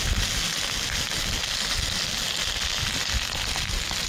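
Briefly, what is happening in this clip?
Salmon and mixed vegetables sizzling in a steel pan over a small wood-fired stove, an even hiss with a few faint crackles.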